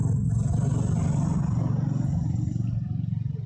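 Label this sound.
engine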